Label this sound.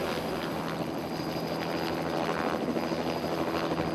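helicopter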